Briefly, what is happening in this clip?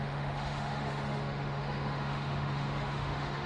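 Steady road traffic noise.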